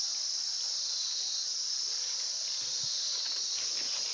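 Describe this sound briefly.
Dense, steady high-pitched chorus of field insects.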